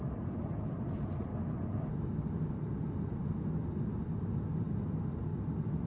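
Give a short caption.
Airbus A350-900 airliner cabin noise: a steady low rumble of engines and rushing air with no change in pitch, and a few faint clicks.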